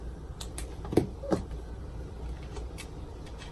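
Small desk-handling sounds: two soft knocks close together a little over half a second in, with light clicks before and after, as a pen is set down on a notebook and a highlighter is picked up and handled.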